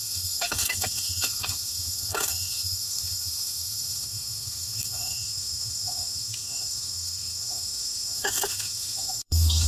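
Crickets chirring steadily in the background, with a few sharp clinks of glassware in the first couple of seconds and again near the end as a glass beaker is handled and poured into a filter funnel.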